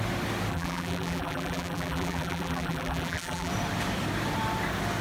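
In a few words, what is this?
subway train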